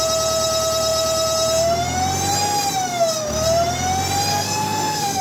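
Bulk feed lorry's blower, driven by its donkey engine, running with a loud whine over the engine's rumble. The whine holds steady, then rises and falls twice as the engine revs go up and down, settling lower near the end.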